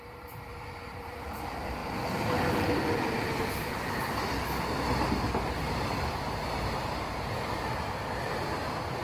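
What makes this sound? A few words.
freight train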